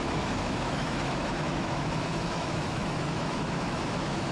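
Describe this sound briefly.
Airbus A310 twin jet engines at takeoff thrust as the airliner rolls down the runway and lifts off.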